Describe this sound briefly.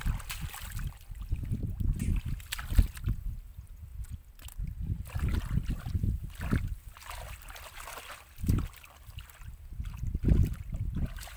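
Hands squelching and sloshing through wet mud and shallow water, in irregular bursts, over a steady low rumble of wind on the microphone.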